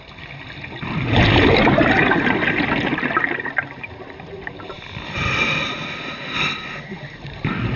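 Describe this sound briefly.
A scuba diver's regulator breathing underwater, picked up through a GoPro dive housing.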